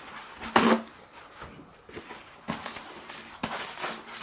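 Paper towel torn off a roll and rubbed over a metal transmission part, heard as several short rustling and handling bursts. The loudest comes about a second in.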